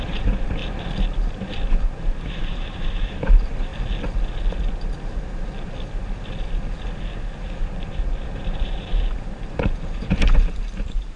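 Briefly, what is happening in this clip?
Specialized Enduro mountain bike descending a rough dirt singletrack: wind buffeting the helmet camera's microphone over the steady rumble and rattle of tyres and bike on the ground.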